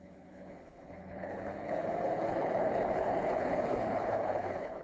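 Nissan Patrol off-roader driving past close through a muddy field, its engine under load. The sound builds from about a second in, stays loud while the vehicle passes, then falls away sharply near the end.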